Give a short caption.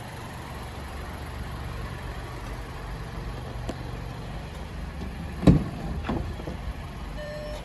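Volkswagen T-Cross doors shutting with heavy thumps.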